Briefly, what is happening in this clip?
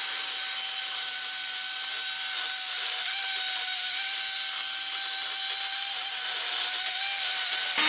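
Cordless drill spinning a wire brush against a rusty wheel hub face, scouring off rust: a steady whine over a scratchy hiss.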